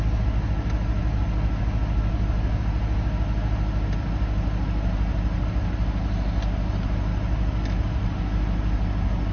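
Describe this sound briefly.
2005 Chevrolet Corvette's 6.0-litre LS2 V8 idling just after a cold start, heard from inside the cabin.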